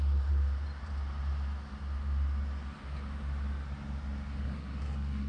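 Passenger boat's engine droning steadily, low and unbroken, with a rush of wind and water over it.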